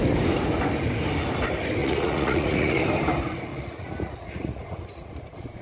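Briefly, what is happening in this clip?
A vehicle passing over a railway level crossing.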